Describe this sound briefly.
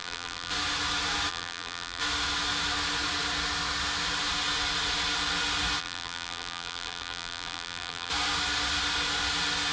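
Self-service car wash vacuum running steadily, a constant drone with a fixed pitch.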